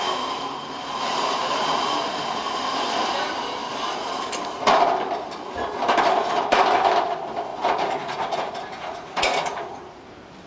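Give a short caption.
Rescue stretcher sliding down the rails of an aluminium ladder: a steady scraping with a ringing note.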